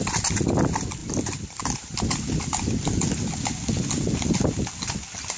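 Hooves of several Fjord horses clip-clopping on the road at a walk, in a steady run of irregular strikes, with a horse-drawn cart rolling past.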